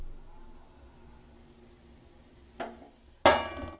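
Metal kitchenware being handled: a heavy knock at the start, a short sharp tap about three seconds in, and a loud ringing metallic clink near the end, over a faint steady hum.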